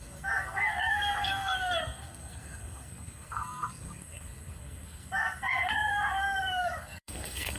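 A rooster crowing twice, faintly, about half a second in and again about five and a half seconds in, each crow under two seconds long and dropping in pitch at the end, with a short call between them.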